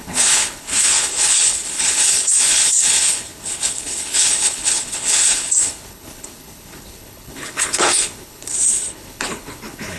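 Close-miked eating of snow crab: a run of wet smacking and chewing bursts, irregular and crackly. It then goes quieter, with a sharper clack about seven and a half seconds in and a fork scraping and clinking on the plate near the end.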